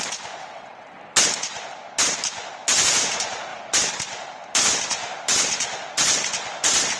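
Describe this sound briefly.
Russian AK-74 firing 5.45×39 mm rounds, about twenty shots, each with a ringing echo.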